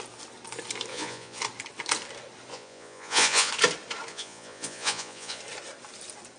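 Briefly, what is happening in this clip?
Raw, partly frozen chicken thighs being handled and set into an air fryer basket lined with a paper liner.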